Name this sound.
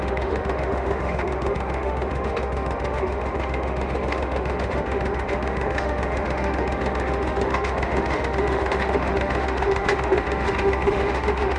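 tractor engine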